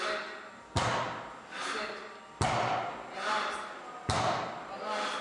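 A barbell loaded with rubber bumper plates hits a rubber gym floor at each deadlift rep: three sharp thuds about 1.7 seconds apart.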